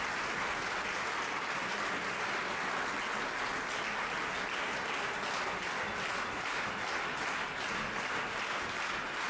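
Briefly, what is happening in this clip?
Large audience applauding.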